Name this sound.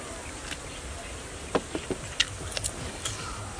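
fly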